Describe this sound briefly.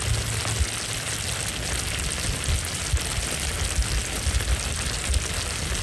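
Large metal pot of stuffed peppers, tomatoes and potatoes simmering and sizzling over a wood fire.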